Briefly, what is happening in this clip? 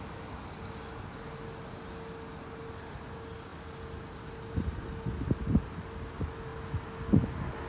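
Road traffic in a slow queue.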